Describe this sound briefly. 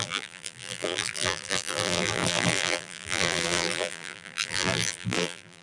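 Black plastic bin bag rustling and crinkling in repeated bouts as it is handled, with jewellery clinking as it is tipped out of the bag onto the table.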